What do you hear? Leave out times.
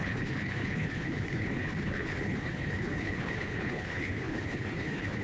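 Steady drone of a B-17 Flying Fortress's radial piston engines heard from inside the cockpit in level flight, a constant low rumble with a steady high hum on top.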